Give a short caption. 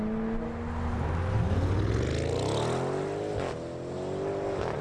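Performance cars pulling away hard one after another, each engine note climbing in pitch and dropping back at every gear change, several times over.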